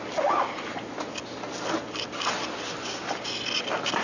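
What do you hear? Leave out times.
Bicycle tyre bead being worked along the rim by hand.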